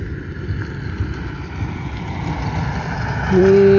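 Steady low wind rumble on the microphone, with a motor scooter's engine growing louder as it approaches. Near the end a person's voice calls out a short held sound.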